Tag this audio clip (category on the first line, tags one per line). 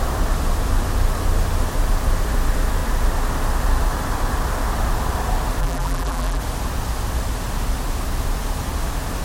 Soundscapes > Nature
nature
field-recording
soundscape
alice-holt-forest
raspberry-pi
natural-soundscape
phenological-recording